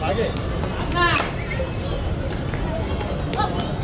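Scattered shouts and calls from players and onlookers, with one sharp, loud shout about a second in, over a steady low background noise.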